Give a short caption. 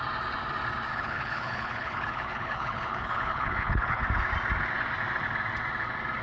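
Diesel locomotive sound from the ESU sound decoder in an HO-scale GE ES44AC model, played through its small speaker as the locomotive runs with its train.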